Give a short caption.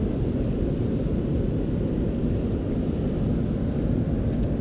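Steady, even rushing of river water pouring over a weir.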